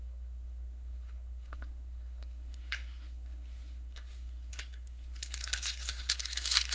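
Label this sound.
card pack wrapper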